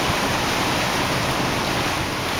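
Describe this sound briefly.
Gusty storm wind rushing through palm fronds and bare trees, buffeting the microphone.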